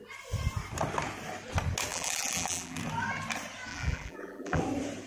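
A multimeter's continuity-test beep, one steady high tone, stops just after the start. Then come small clicks and knocks of handling, with a fast run of about ten sharp clicks in the middle.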